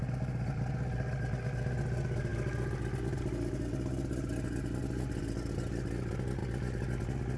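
A 1988 Force 125 hp inline four-cylinder two-stroke outboard with a jet pump and a 2004 Mercury 6 hp four-stroke outboard running together steadily in neutral, with water splashing out of the jet pump onto gravel.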